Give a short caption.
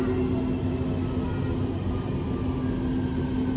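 Dubai Metro train running with a steady rumble, its electric motor whine falling steadily in pitch as it slows for a station stop.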